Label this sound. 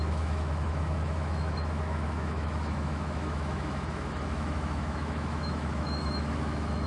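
bulldozer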